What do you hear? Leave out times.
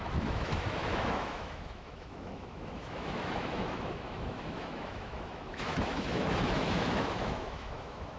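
Small waves breaking and washing up a sand beach.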